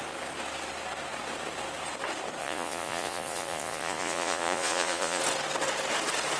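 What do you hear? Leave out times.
Diesel-hauled passenger train passing close by: the locomotive's diesel engine hums steadily under the rumble of passenger coaches rolling past, wheels clicking over the rail joints.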